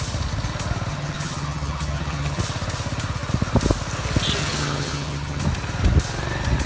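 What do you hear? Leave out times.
Motorcycle engine running steadily while riding over a rough, rutted dirt road.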